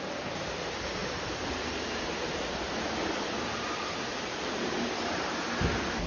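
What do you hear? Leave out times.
Steady, even hiss of background noise while waiting at a lift.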